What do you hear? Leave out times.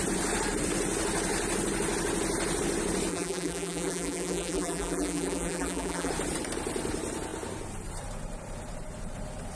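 Vehicle engine running with steady road noise, heard from inside the cab while driving slowly on a rough dirt track.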